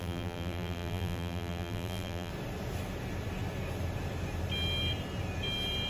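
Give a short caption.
A crane's engine running steadily.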